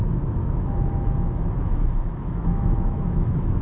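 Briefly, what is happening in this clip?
Steady low road rumble of a Toyota Camry XV80 hybrid driving.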